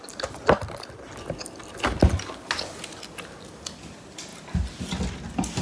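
Handling noise from a phone and packaging being worked at by hand: two sharp clicks, the second about a second and a half after the first, then low rubbing and bumps near the end.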